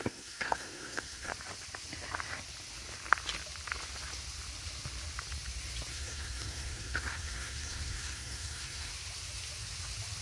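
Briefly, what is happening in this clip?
Footsteps of a hiker on a leaf-littered woodland trail.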